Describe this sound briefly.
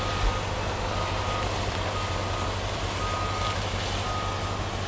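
Cat 568 shovel logger's diesel engine running steadily.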